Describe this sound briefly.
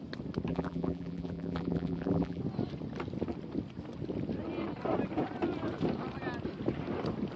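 Wind buffeting the microphone, with indistinct voices talking in the background.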